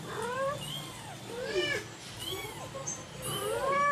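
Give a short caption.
Newborn kitten mewing in short, high, rising-and-falling cries, about six of them.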